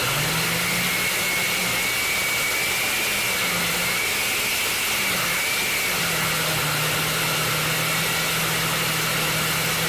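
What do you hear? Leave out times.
Countertop blender motor running, puréeing a thick load of chopped onions, peppers and garlic.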